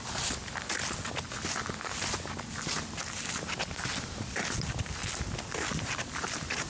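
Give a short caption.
Footsteps of a person walking at a steady pace, each step a short crunch or thud.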